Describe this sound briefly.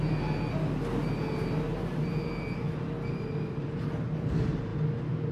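Shenzhen Metro Line 2 train moving slowly along the platform behind closed platform screen doors, its traction motors whining steadily.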